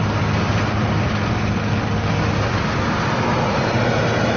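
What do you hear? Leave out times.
Laverda 3890 combine harvester's diesel engine running steadily, heard from inside the cab as a constant low hum.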